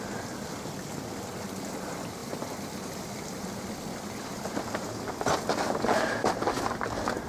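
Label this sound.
footsteps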